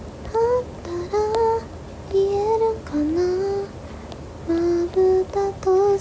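A young woman softly humming a tune: short held notes in phrases that rise and fall, with brief pauses between them.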